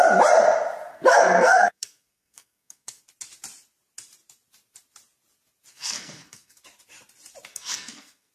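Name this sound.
dog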